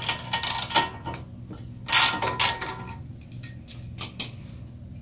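Ratchet socket wrench clicking in three short runs as the 15 mm nuts on a trike's rear axle are worked loose.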